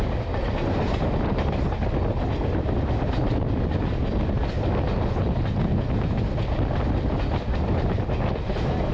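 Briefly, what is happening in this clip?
Passenger train running along the track, heard from aboard: a steady rumble of steel wheels on rail, with faint scattered clicks of the wheels passing over the track.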